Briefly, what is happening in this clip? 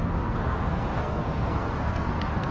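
A motor vehicle's engine running nearby, a steady low hum in street noise, with a few short high ticks scattered through it.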